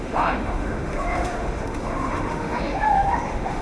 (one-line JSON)
{"title": "Ascoli Piceno AP, Italia - wld Piazza Arringo", "date": "2013-07-18 18:41:00", "description": "Piazza Arringo, one of the city's main squares, people stroll and relax\nedirol R-09HR", "latitude": "42.85", "longitude": "13.58", "altitude": "157", "timezone": "Europe/Rome"}